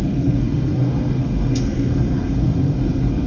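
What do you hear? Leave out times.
Steady low roar of an airliner cabin at cruise altitude: jet engine and airflow noise heard from a window seat.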